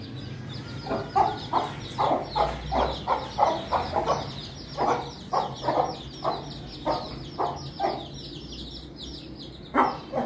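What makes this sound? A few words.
chicken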